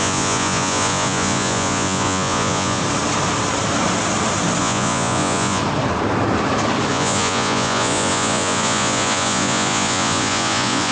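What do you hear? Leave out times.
Tractor-powered maize thresher running under load.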